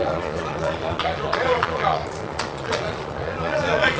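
Men's voices talking and calling across an amateur football ground, with about six sharp clicks near the middle, in two quick runs of three.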